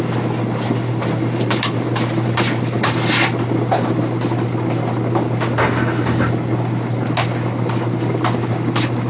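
Lidded pot of yam and shiitake rice porridge boiling on the stove: irregular soft clicks and taps over a steady low hum.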